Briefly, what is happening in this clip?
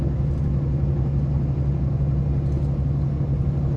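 Engine and road noise inside a vehicle cruising on a highway: a steady low drone.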